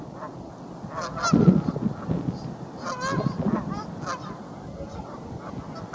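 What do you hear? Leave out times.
Waterfowl calling repeatedly: short calls at irregular intervals.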